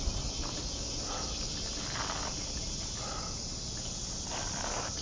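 Steady high-pitched drone of cicadas in the trees, unbroken throughout, with a few faint soft sounds underneath.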